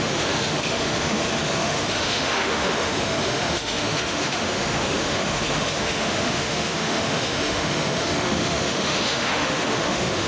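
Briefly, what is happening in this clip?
Automatic open-mouth bagging machine running: a steady, dense mechanical noise with faint hum tones.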